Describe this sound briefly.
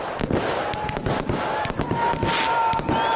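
Aerial fireworks display: a dense, continuous barrage of launch thumps and bursting shells.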